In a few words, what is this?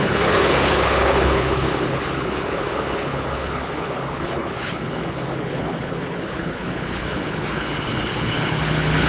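road traffic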